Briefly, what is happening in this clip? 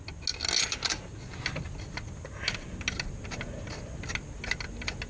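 Scattered metallic clicks, clinks and knocks of hand tools and parts being worked around a newly fitted alternator in a car's engine bay.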